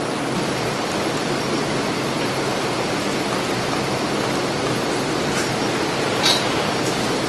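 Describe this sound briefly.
Steady room noise of a meeting hall.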